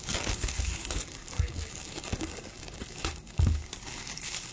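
Crinkling and tearing of the wrapping on a sealed Panini National Treasures baseball card box as it is opened and handled. Two sharp knocks come a little over three seconds in, as the box is set down on the table.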